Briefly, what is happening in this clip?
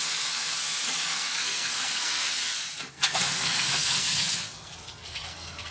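Water rushing and hissing as it is worked through a soaked rug with a hose wand, in several cut-together stretches.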